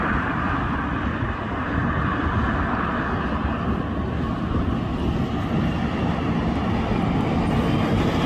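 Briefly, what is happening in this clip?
City transit bus approaching along a street and passing close by.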